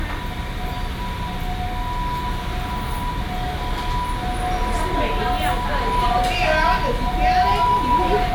嘉義第一名火雞肉飯, 前金區Kaohsiung City - Turkey rice restaurant
Turkey rice restaurant, Traffic sound, birds sound
Binaural recordings, Sony PCM D100+ Soundman OKM II